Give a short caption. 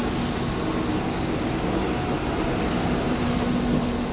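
Freight train of open wagons rolling past behind an electric locomotive: a steady heavy rumble of wheels on rails, growing louder early on.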